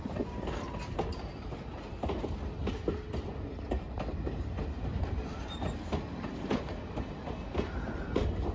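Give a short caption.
Passenger train rolling past at close range: a steady rumble of steel wheels on the rails with clicks over the rail joints.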